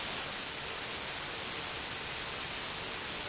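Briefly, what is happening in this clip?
Loud, steady hiss of static, strongest in the treble and unchanging throughout, with a faint steady tone underneath.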